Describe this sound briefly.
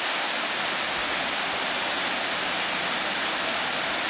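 Wide, low waterfall spilling in many strands over dark stepped rock into a pool: a steady, loud rush of falling water.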